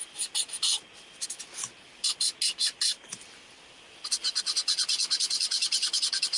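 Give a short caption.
Stampin' Blends alcohol marker nib scratching over card in quick short colouring strokes, faint.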